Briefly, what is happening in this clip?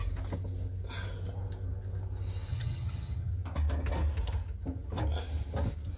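Power screwdriver driving screws into the water heater's casing, whirring in two short runs.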